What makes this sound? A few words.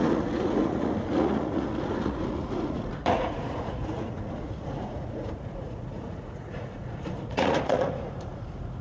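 skateboard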